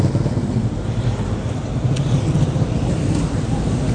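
Roadside traffic: a steady low engine rumble from vehicles on the street.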